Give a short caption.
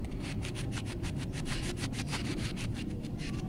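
Pastel crayon rubbed back and forth on lined notebook paper, shading in colour: a faint run of short scratchy strokes over a steady low background rumble.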